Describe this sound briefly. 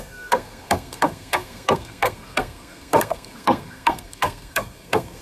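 Machete blade chopping into the edge of a wooden plank, hewing it to shape.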